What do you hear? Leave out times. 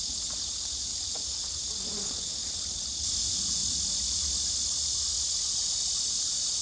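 Dense chorus of crickets and other insects.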